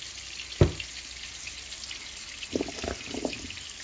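Steady frying sizzle in the background, with one loud thump about a second in and a short run of knocks around three seconds in as seasoned potato and carrot pieces are tossed in a stainless steel bowl.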